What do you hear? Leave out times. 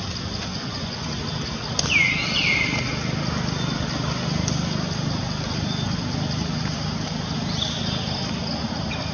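Steady outdoor background noise with a low hum and a high, even drone.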